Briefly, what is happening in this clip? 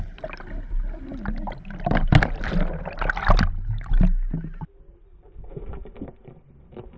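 Water splashing and sloshing with gurgling and scattered knocks, heard through a camera held in the water.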